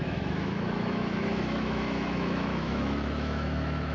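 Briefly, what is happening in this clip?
Small motor scooter engine running while riding along a street.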